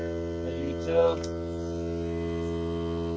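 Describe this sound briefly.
Hart 20-volt cordless 2-gallon air compressor running with a steady hum while it inflates a car tyre through a clip-on chuck.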